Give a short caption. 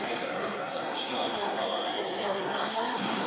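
Busy table tennis hall: plastic balls clicking on tables and bats from several games at once, mixed with background chatter, and a few brief high squeaks.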